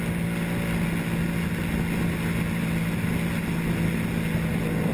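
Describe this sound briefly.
Radio-controlled model airplane's motor and propeller running steadily in flight, heard up close from a camera mounted on the plane, a steady hum over a rush of air.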